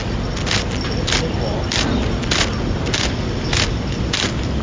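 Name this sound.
fishing reel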